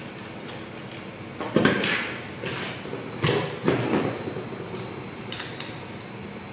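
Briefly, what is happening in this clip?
Handling noise from plastic security cameras and their antennas being screwed on: scattered clicks, knocks and rustles of small hard parts.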